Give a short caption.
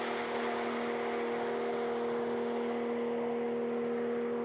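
Tuned Toyota GR Supra's engine running at a steady, high pitch at speed on a top-speed run, with loud rushing wind and road noise.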